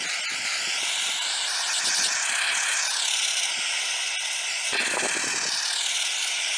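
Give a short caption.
Handheld gas blowtorch flame hissing steadily while it scorches a wooden ash hammer handle.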